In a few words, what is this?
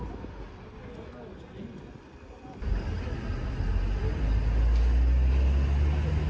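engine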